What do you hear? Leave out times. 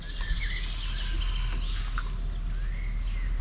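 Small birds chirping.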